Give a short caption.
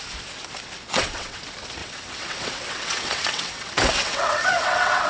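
Corn stalks being cut by hand with a blade: a few sharp chops.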